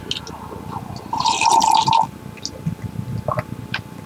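A person sipping tea: one slurp lasting under a second near the middle, with a few faint clicks around it.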